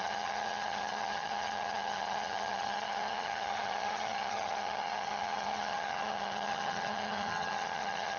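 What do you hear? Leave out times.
Hair dryer running steadily.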